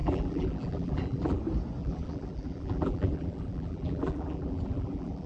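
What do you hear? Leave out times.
Steam-hauled heritage train, a saddle-tank locomotive with vintage wooden coaches, drawing near and running past, growing louder. As the coaches pass, the wheels click over the rail joints in a steady rhythm.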